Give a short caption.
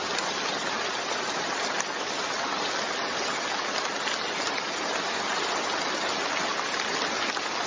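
Steady rain falling on a wet surface, a dense, even hiss of countless drops with no letup.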